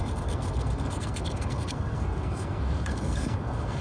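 Small knife blade scraping at the muddy metal frame of a recovered pistol, searching for markings: a quick run of short scratches for about two seconds, then a few single scrapes.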